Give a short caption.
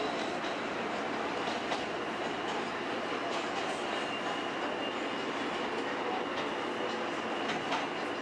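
R160 subway car running at speed, heard from inside the car: a steady rumble of wheels on rail with scattered clacks over rail joints and a faint high whine through much of it.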